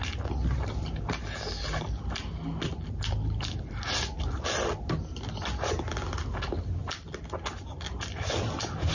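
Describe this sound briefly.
Close-miked chewing of fish curry and rice: a continuous run of wet smacks and mouth clicks.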